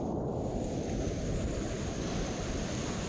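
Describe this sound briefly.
Whitewater rapids rushing in a loud, steady roar around a kayak.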